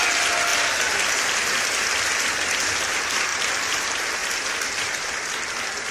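Steady, even hiss of noise that slowly grows fainter toward the end.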